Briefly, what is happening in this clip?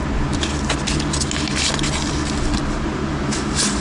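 A trading card pack's wrapper being torn open and crinkled by hand as the cards inside are slid out.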